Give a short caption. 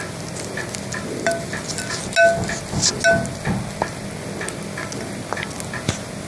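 A baby hedgehog eating from a china plate: faint, scattered clicks and clinks against the china, a few of them ringing briefly.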